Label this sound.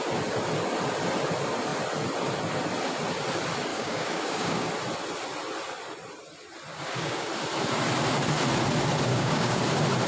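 sea waves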